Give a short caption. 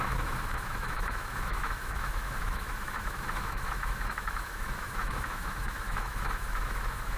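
A car driving slowly along a gravel road, heard from inside the cabin: a steady low rumble of engine and tyres on gravel.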